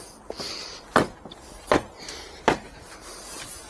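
Three sharp knocks about three-quarters of a second apart, as a rusty steel bar is struck down against the concrete paving slab.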